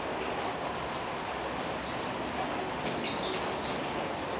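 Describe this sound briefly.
Saffron finches chirping: many short, high chirps in quick, irregular runs over a steady background noise.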